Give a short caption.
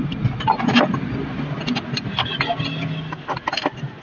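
A metal wrench clinking and ticking irregularly against a bolt or fitting on a diesel truck engine as it is turned by hand.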